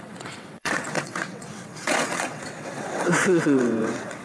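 Skateboard clacks and pops on asphalt about a second in, then a louder clattering landing of the board about two seconds in, with wheels rolling afterward. Near the end a voice gives a short falling exclamation.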